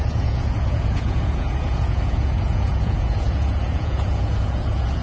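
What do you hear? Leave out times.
Parked fire engine running its engine, a steady low rumble that does not change.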